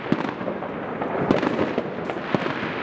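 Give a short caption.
Fireworks and firecrackers going off all around without let-up.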